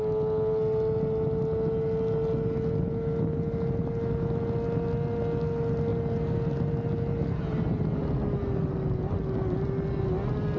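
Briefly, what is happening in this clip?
Suzuki GSX-R600 inline-four engine at high revs, with wind rushing past. The pitch dips early.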